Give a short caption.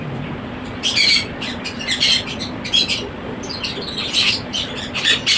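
Sun conure chick giving short, harsh squawking calls over and over in irregular clusters.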